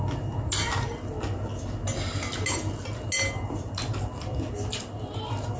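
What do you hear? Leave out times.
A metal spoon and fork clinking and scraping against a glass bowl while noodles are eaten: irregular sharp clicks, some louder than others, over a low steady hum.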